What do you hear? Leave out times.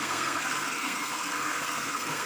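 Vertical band saw running steadily while wood slabs are fed through it and ripped into boards: a continuous machine noise, most of it high-pitched.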